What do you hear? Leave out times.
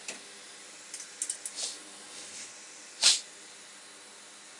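Steady low fan hiss with a faint hum.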